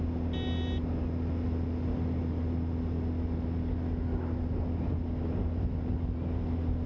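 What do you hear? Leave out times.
BMW R1250GS's 1254 cc boxer twin running steadily at almost 5,000 rpm in first gear at about 50 km/h, with the exhaust flapper valve almost fully open.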